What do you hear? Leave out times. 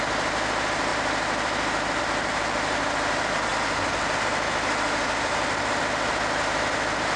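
Heavy engine running steadily at idle, a constant even drone with no change in speed.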